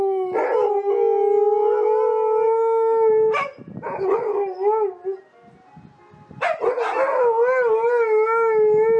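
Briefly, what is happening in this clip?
Alaskan malamutes howling.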